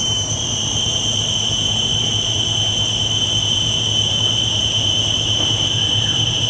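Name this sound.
insect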